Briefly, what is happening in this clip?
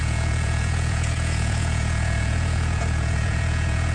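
Tractor engine running at a steady speed while it powers a hydraulic rotary weeding brush and a hilling plough cutting through vineyard soil.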